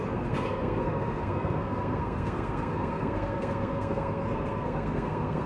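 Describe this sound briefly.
CAF Civia electric commuter train with Siemens traction converters running, heard from inside a passenger car: a steady rumble of the running gear with thin steady whining tones from the converters and traction motors.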